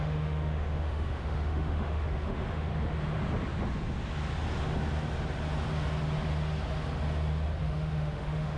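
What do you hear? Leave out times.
Twin Yamaha F200 four-stroke outboard engines running steadily with the boat under way: a low, even drone. The rush of the wake and wind noise run beneath it.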